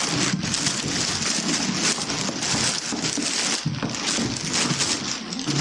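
Dense crackling and crinkling of a camera box's packaging being handled and opened, a busy run of small crackles without a break.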